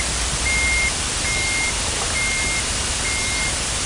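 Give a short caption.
Backpack electrofisher's warning beeper.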